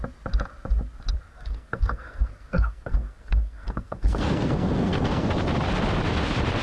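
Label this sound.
motorcycle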